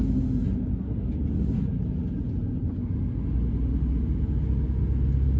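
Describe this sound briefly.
Scania Irizar Intercentury coach's diesel engine and road noise heard from inside the cabin while driving.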